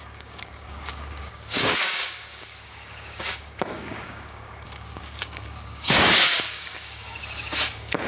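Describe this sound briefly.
Firework rocket fired from a bottle by an electric igniter.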